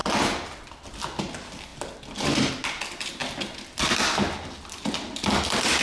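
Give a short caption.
Cardboard and bubble-wrap packaging torn and pulled apart by hand: repeated ripping and crinkling.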